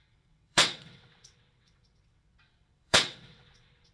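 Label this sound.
rifle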